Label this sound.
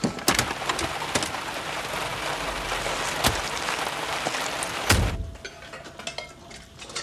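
rain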